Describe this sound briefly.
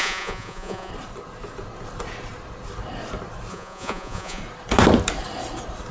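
Small clicks and taps of a screwdriver backing Phillips screws out of a Dyson V10 cordless vacuum's plastic handle housing and of the plastic being handled.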